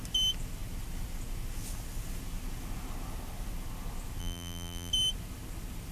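Engine idling, heard as a steady low rumble inside a pickup truck's cab. Two short high beeps about five seconds apart come from the aftermarket car-stereo head unit as it powers on.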